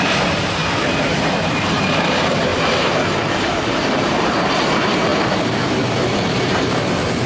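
Jet airliner's engines at takeoff power, a loud steady roar as it accelerates down the runway and lifts off.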